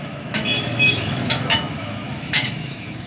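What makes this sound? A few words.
spatula on griddle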